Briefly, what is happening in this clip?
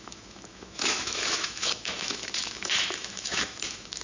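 Hands squeezing, pressing and folding a large mass of slime mixed with clay and floam beads, giving irregular sticky crackling and popping sounds.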